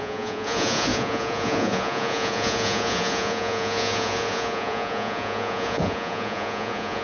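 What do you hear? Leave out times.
Philco Turbo pedestal fan with a 10-blade polycarbonate propeller running with a steady motor hum and air rush.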